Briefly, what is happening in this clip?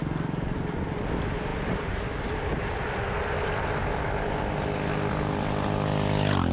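Wind rumbling on the microphone of a camera riding along on a bicycle, with motorbike engines passing on the road.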